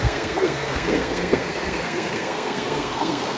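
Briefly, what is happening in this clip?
Shallow stony stream running over small riffles, a steady rush of water, with intermittent low rumbles.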